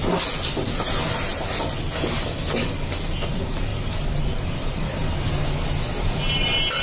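Wooden spatula stirring and scraping chicken pieces in a metal pot, with a low sizzle as the meat and spices fry down in oil. A few scrapes of the spatula, and a sharp knock near the end.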